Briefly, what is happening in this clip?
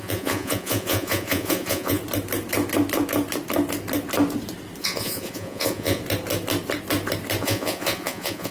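A steel spoon beating eggs and chopped vegetables in a stainless steel bowl.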